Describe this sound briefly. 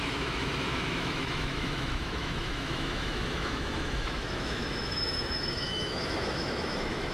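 Two coupled electric locomotives rolling past, an EF510 hauling an unpowered EF64, with a steady rumble of wheels on rail and irregular clicks over the joints and points.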